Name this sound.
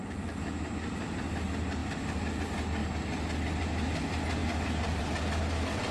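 train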